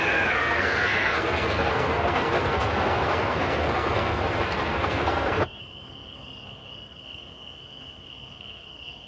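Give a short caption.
A vehicle rushes past loudly.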